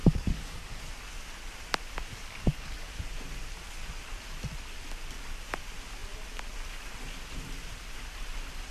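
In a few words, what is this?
rain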